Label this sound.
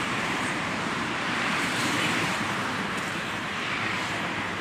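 road traffic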